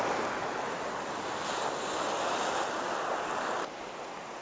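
Ocean surf washing and foaming right around the microphone, with wind on the mic, a steady rushing noise that drops suddenly to a quieter rush about four seconds in.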